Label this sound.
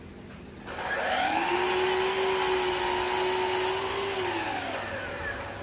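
mitre saw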